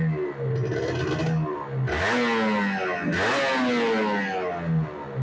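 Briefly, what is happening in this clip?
Kawasaki Ninja R's 150 cc two-stroke single idling steadily on the stand while its carburettor air screw is set for idle and throttle response after the Super KIPS power valve adjustment.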